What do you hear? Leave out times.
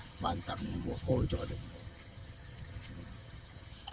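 Insects trilling steadily in the surrounding bush: a continuous high-pitched, finely pulsing buzz.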